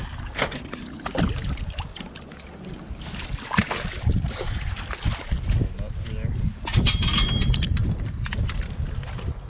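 A landing net holding a rainbow trout being worked in the lake water and hauled onto an aluminium pontoon boat: water splashing, with scattered sharp knocks and clatter of the net frame against the boat, under a steady rumble of wind on the microphone.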